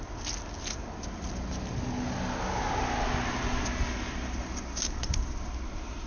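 A motor vehicle going by, its noise swelling and then fading over about three seconds, over a steady low rumble. Faint squelches and scuffs of a sneaker treading squashed food on wet concrete near the start, and a few sharp clicks about five seconds in.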